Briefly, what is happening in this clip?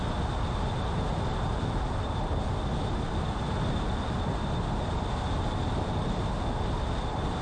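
A car driving on city streets: a steady rumble of tyre, road and engine noise.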